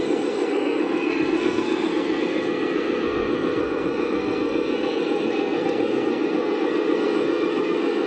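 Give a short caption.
Steady diesel-truck engine sound of a 1/14-scale RC Volvo A40G articulated dump truck running as it crawls over rough dirt.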